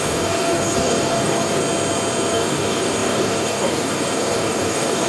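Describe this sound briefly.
VMC 600e CNC vertical machining centre running a program without a workpiece: spindle and axis drives whirring steadily with several high whining tones.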